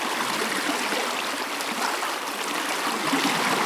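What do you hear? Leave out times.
Niagara Falls: a steady rush of falling water, an even hiss with no breaks.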